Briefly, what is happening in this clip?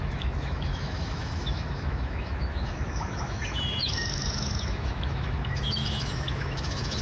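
Small wild birds chirping and calling intermittently around a pond, over a steady low rumble.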